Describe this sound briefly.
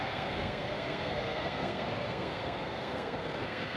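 Boeing 787-8 airliner's jet engines at high power on departure.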